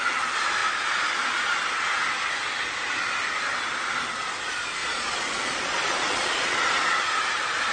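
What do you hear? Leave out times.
Container freight wagons rolling past on an electrified main line.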